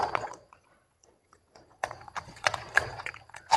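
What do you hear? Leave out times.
Baby macaques chewing broccoli and carrot, making irregular wet crunching and clicking.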